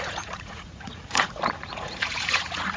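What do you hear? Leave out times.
Muddy water being bailed out of a shallow pool with a bucket.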